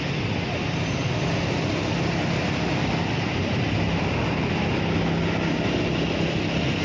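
Steady background noise with a low hum underneath and no distinct events.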